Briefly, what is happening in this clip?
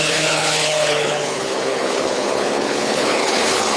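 Several racing quad ATV engines running hard and passing by, their pitches overlapping and shifting.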